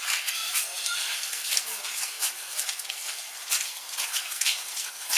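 Indistinct onlookers' voices, including a high, child-like voice near the start and again at the end, over a steady scatter of irregular clicks and crackles.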